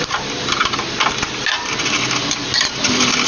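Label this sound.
drill press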